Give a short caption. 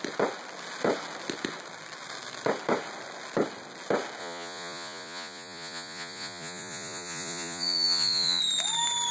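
Consumer fireworks going off.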